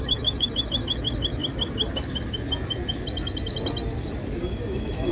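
Caged songbird singing: the same short chirp repeated about five times a second, switching to a faster trill about three seconds in, then stopping.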